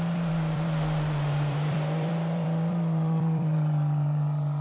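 Jeep Cherokee XJ driving past through snow: a steady engine drone with tyre noise on the snow, loudest around three to four seconds in and fading near the end.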